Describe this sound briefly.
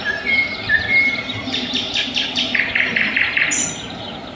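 Nightingale singing at dawn: separate phrases of whistles, clicks and fast repeated notes.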